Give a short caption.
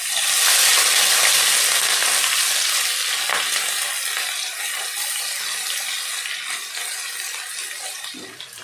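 Cumin, grated ginger and green chillies sizzling in hot oil in a deep pan while being stirred with a silicone spatula.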